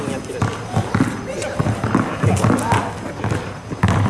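A basketball being dribbled, bouncing off an asphalt court several times, while people talk over it.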